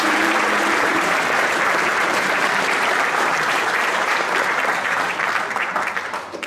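Crowd applauding steadily, dying away near the end into a few scattered claps.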